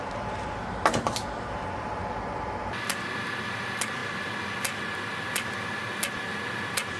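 A spring-loaded desolder pump and a soldering iron working at a circuit-board solder joint: a few sharp clicks over a steady hum, then a run of light ticks about once every second or less.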